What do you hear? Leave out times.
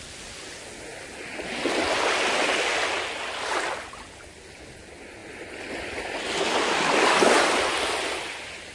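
Small waves washing up on a sandy beach, each wash swelling and fading.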